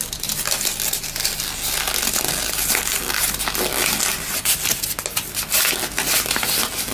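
Foil wrapper on a chocolate surprise egg crinkling and crackling as it is unwrapped by hand, in a dense run of small crackles that stops abruptly near the end.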